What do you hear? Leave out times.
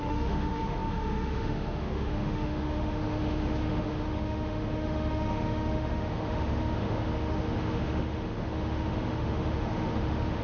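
Radiator cooling fan of a Volvo B7TL double-decker bus whining, the sound enthusiasts call the 'hoover', heard inside the bus over a low engine and road rumble.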